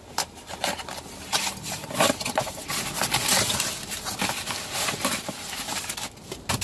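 Irregular scrapes, clicks and rustles of a cardboard parcel being slit open with a motorcycle key, then cardboard and plastic bubble wrap rustling as the wrapped package is pulled out near the end.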